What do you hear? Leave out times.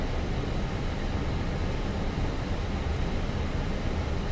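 Steady roar of airflow and engines inside an Airbus A320 cockpit on approach with flaps extended, deepest in the low range, with a faint steady high whine over it.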